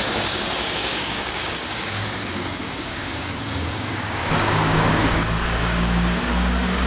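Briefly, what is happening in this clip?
Cars driving past on a village road: a veteran car chugging away.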